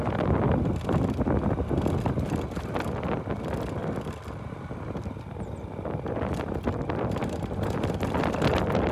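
Motorcycle running along a rough dirt track, its engine rumble mixed with wind buffeting the microphone and frequent short rattles and clicks from the ride over stones.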